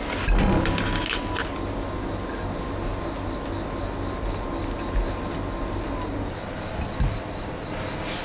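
Cooked rice tipped out of a plastic storage container onto a ceramic plate with a single soft thump, followed by a couple of light clicks of chopsticks on the plate and, later, a soft knock as food is set down. A faint, high, pulsed chirping repeats in short trains in the background.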